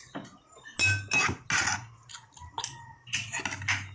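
Metal spoon clinking and scraping against a plate of rice, several sharp clinks with a short ring, the loudest about a second in.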